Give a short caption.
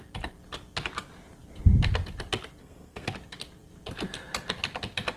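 Typing on a computer keyboard: quick, irregular runs of key clicks with short pauses between words.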